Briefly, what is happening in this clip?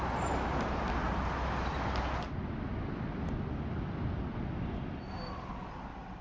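Street traffic ambience.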